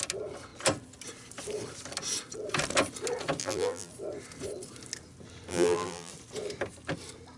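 A hand wrench working the nut on a golf cart's leaf spring bolt, making a series of irregular metallic clicks as the nut is loosened.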